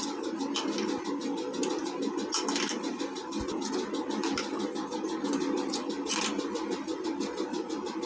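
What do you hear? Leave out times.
Steady background hum with scattered light clicks and taps as mango pulp is spread by hand in a glass dish.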